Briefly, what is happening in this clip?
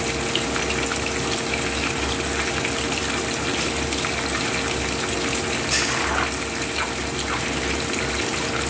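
Whole fish frying in a pan of hot oil, the oil bubbling and sizzling steadily. A steady low hum runs underneath.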